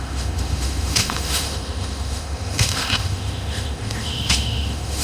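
Three sharp thuds about a second and a half apart: a long pole swung overhead and brought down onto a charred log in the ashes of a fire pit.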